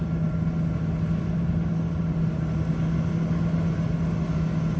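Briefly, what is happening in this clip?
John Deere T660i Hillmaster combine harvester running steadily: a low engine drone over dense machine noise.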